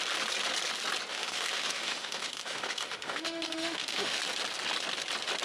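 Hail pelting the windshield and roof of a car, heard from inside the cabin: a dense, steady clatter of many sharp ticks over a constant hiss.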